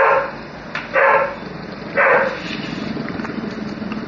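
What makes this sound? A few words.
dog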